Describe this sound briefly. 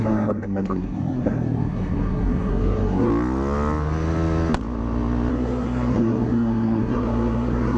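Motorcycle engine running under way, its pitch climbing and dropping several times as the throttle is opened and eased off.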